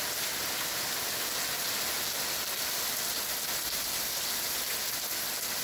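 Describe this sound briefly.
Heavy rain pouring down.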